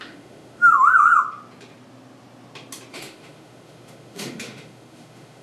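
African grey parrot giving one short warbling whistle about half a second in, its pitch wavering rapidly up and down. A few soft clicks and a brief rustle follow.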